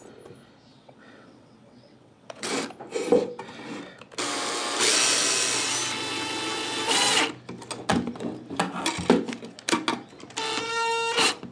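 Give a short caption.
Cordless drill running in short runs, its motor whining, as it pre-drills small holes for screws through brass latch hardware into the wood.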